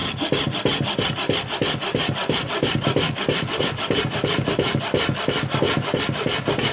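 Folding pruning saw cutting through a thin, freshly cut willow branch, with rapid, even back-and-forth strokes, several a second, that keep up steadily.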